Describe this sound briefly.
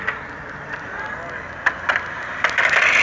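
Bagged RC truck dragging its metal underside along asphalt and throwing sparks: a few scattered ticks.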